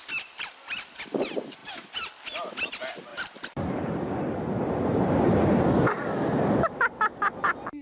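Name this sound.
squeak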